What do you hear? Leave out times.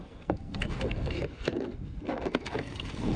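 Wind buffeting the camera microphone and water sloshing against a plastic kayak hull, with scattered clicks and knocks from fishing gear being handled.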